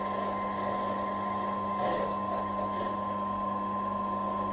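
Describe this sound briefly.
Pillar drill switched on and running with a wire cup brush in the chuck, the brush scrubbing paint and rust off a metal bunk-frame bar pressed against it: a steady motor hum under a harsh scraping hiss.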